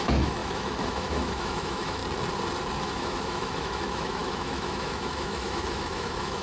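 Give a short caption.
Steady hiss of a butane torch flame heating a utility-knife blade.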